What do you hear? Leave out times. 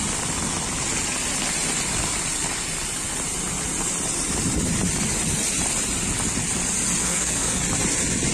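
Road traffic passing along a rain-wet street, with wind on the microphone.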